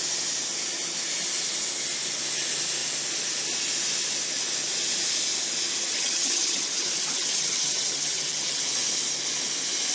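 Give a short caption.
Laser cutting machine cutting a sheet-metal grill: a steady hiss from the cutting head.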